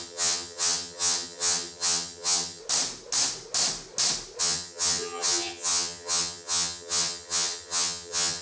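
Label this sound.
jump rope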